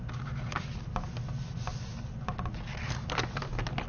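Paper rustling and scraping as a notebook journal's pages are handled, with scattered small ticks and a page being turned near the end. A low steady hum lies underneath.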